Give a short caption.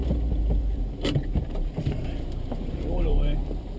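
Car engine idling, heard as a steady low rumble from inside the cabin.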